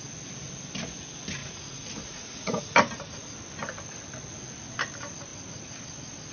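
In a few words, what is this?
insects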